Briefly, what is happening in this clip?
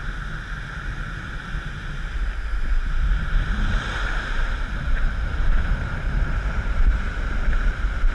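Wind buffeting a GoPro microphone in uneven gusts, a few of them loud, over the steady wash of surf breaking on the beach.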